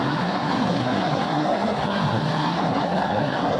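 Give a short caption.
RS-25 liquid-hydrogen/liquid-oxygen rocket engine, a former space shuttle main engine, firing continuously during a long-duration hot-fire test, a steady rushing noise at a constant level.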